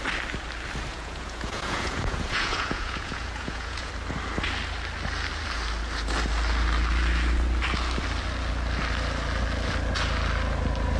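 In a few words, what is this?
footsteps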